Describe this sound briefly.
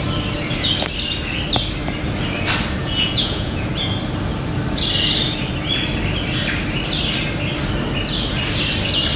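Birds chirping: many short, high calls overlapping thickly, over a steady low hum.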